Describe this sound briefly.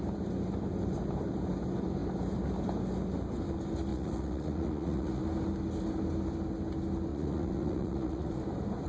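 Vehicle engine and tyre noise heard from inside the cab while driving a sandy dirt trail.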